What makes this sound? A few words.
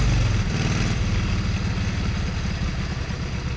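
motorcycle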